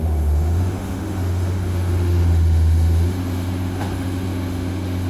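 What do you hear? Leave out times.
Komatsu PC210-8 excavator's diesel engine working under hydraulic load while digging and swinging.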